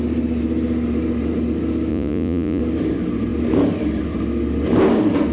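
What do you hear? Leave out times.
Yamaha YZF-R1 crossplane inline-four with an SC-Project exhaust idling steadily.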